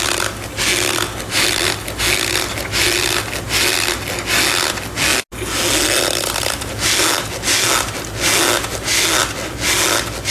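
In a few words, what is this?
spoon in cornstarch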